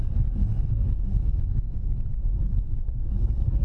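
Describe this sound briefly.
Car engine and tyre rumble heard from inside the cabin while driving, a steady low drone.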